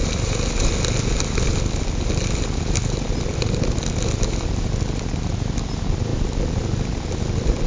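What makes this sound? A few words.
blowing snow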